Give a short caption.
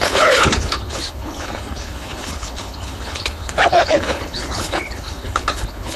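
Rustling of a KTM Terra Adventure textile motorcycle jacket as it is handled, with scattered clicks and short zip and fastener scrapes while its pockets and flaps are closed.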